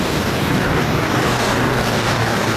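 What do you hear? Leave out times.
Hexacopter's six electric motors and propellers humming steadily, heard through its onboard keychain camera's microphone.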